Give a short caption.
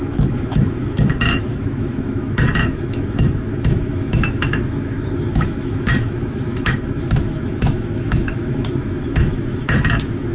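Hand hammer striking a hot steel bar on an anvil face, forging a curled handle.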